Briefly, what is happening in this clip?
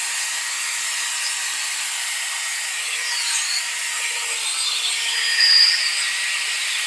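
Corded drill spinning a 3M 800-grit sanding disc against a plastic headlight lens.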